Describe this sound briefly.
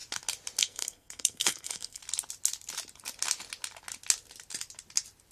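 Sealed foil wrapper of a trading-card pack crinkling and crackling as fingers pull at its seal to tear it open.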